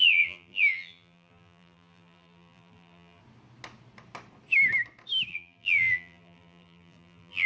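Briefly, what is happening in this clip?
A person whistling to a bird: short downward-slurred whistled notes in groups of three or four, with pauses between the groups.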